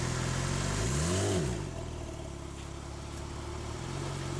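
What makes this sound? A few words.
car engine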